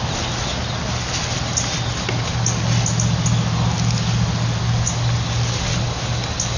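Insects chirring in one steady high-pitched note over a low steady hum, with scattered faint clicks and short high chirps.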